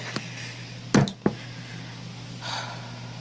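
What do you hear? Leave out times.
A deck of playing cards being riffle-shuffled.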